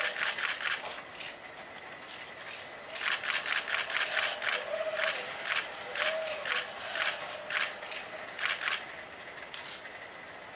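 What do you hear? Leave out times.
Kawada HRP-4 humanoid robot's joint motors whining faintly, rising and falling in short swells as its arms move, among repeated bursts of rapid clicking.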